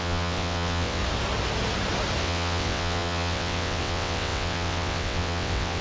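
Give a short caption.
Water of a large fountain cascading down over rocks, a loud steady rush.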